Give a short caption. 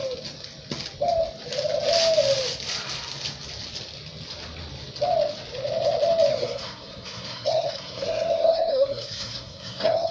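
A dove cooing over and over.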